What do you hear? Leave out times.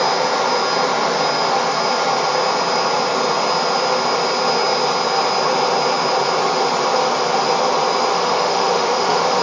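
Laser engraving machine at work with its fume extractor drawing a steady rush of air.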